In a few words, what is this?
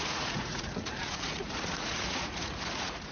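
packing paper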